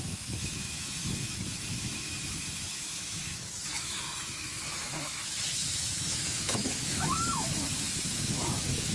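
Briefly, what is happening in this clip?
Water hissing steadily from a garden hose spray nozzle as carp are rinsed clean over a metal tub.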